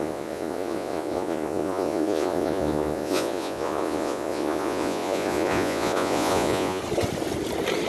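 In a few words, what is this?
sea waves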